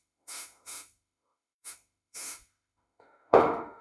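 Five short sprays from an aerosol can of CA glue accelerator, each a brief hiss, in the first two and a half seconds. A single loud knock comes about three and a half seconds in.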